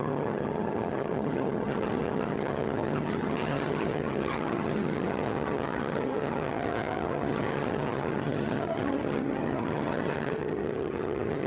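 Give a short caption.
Grain hopper wagons rolling slowly past on the rails: a steady rumble of wheels with clicking over rail joints and now and then a short squeal.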